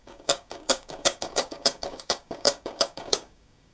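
Adhesive age-rating sticker being peeled off a metal steelbook case: a quick, irregular run of sharp crackles that stops about three and a half seconds in.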